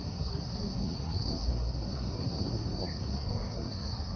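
Crickets chirping: a steady run of high, evenly repeated chirps over a low background rumble.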